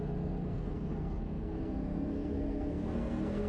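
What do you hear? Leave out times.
Turbocharged 6.0-litre LQ4 V8 in a 1972 Camaro.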